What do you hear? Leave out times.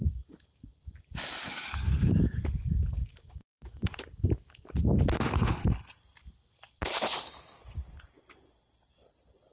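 Consumer firework tube going off.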